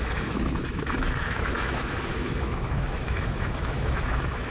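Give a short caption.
Wind buffeting the microphone of a GoPro action camera on a moving mountain bike, a loud steady rumble, with tyres crunching over a dry dirt trail and the bike's frame and chain knocking and rattling over bumps throughout.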